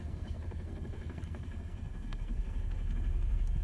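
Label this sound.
boat engine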